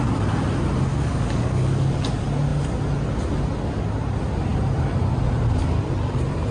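Steady low rumble of city street traffic noise.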